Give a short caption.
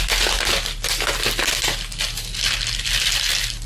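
Plastic piping bag full of foam beads crinkling and rustling as it is squeezed and handled, with sharp irregular crackles throughout.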